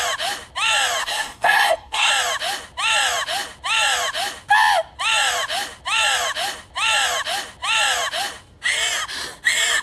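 An anime girl's voice crying out hysterically in a steady rhythm: a longer, high wavering cry followed by a short one, just over once a second.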